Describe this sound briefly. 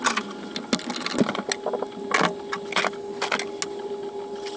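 Small metal parts of an intake heater screen clicking, clinking and tapping as they are worked loose by hand.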